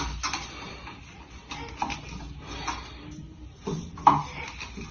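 Light, faint clicks and knocks of closet-frame tubes being handled and pushed into plastic connectors, with a louder knock about four seconds in.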